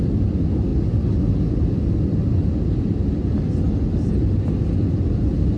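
Airbus A319 cabin noise on approach: a steady low rumble of the jet engines and rushing air, heard from inside the cabin.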